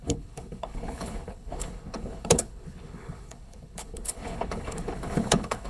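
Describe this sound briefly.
Sliding canopy of a Titan T-51 being pushed back by hand: scattered, irregular clicks, knocks and rattles.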